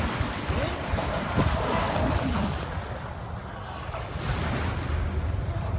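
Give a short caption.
Wind buffeting the microphone over choppy water, with small waves lapping. A battery-powered radio-controlled hydroplane boat runs out on the water.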